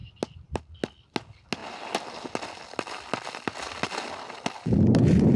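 Wood fire crackling and popping: sharp snaps a few times a second over a soft hiss. About four and a half seconds in, a loud, rough low rumble takes over.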